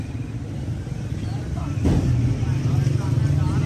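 A motor vehicle engine running close by, a steady low hum that grows louder about two seconds in, under faint background street chatter.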